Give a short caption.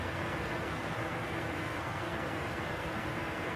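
A 2005 Dodge Ram's 5.7-litre Hemi V8 idling steadily while the steering is turned back and forth to bleed air from a newly replaced power steering pump.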